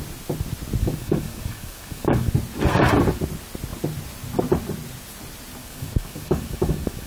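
Metal-framed, netted creel being handled and turned on a workbench: scattered light knocks and rattles, with a louder scrape about two and a half seconds in.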